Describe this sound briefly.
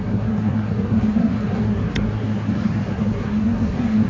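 Steady low drone of the cruise ship Azamara Journey's machinery heard on the open deck.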